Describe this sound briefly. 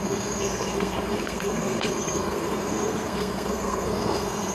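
Wild honeybees buzzing in a steady hum around their smoked comb. Over it, insect chirping pulses continuously at a high pitch, and a few sharp clicks sound.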